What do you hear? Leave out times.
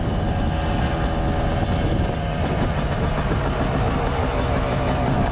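2019 Yamaha YZ125 two-stroke dirt bike engine under way, its pitch rising and falling as it revs through the gears.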